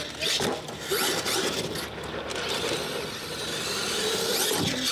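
Electric R/C monster truck running on dirt: its motor and gears whine, rising and falling with the throttle. There are sharp knocks of the truck landing, and a loud rush of tyres scrabbling near the end.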